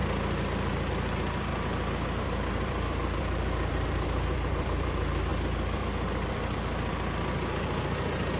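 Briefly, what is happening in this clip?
John Deere 6430 tractor's diesel engine idling steadily.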